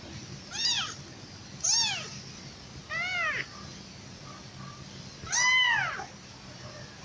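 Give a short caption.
A weeks-old kitten meowing.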